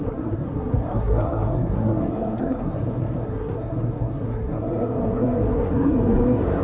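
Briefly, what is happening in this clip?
Porsche 911 GT3 flat-six engine at full speed, heard from on board under heavy wind and road noise.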